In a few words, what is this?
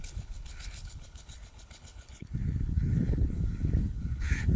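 bird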